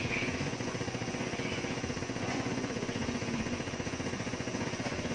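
Thick tomato sauce simmering in a nonstick frying pan on an infrared cooker, heard as a steady, fast rattling drone.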